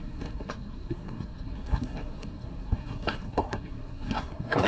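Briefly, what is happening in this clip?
Scattered light clicks and knocks of anchor-windlass motor parts being handled and set down.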